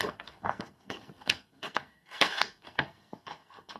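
Scissors cutting paper: a string of irregular, sharp snips as the corners of a sheet are trimmed off.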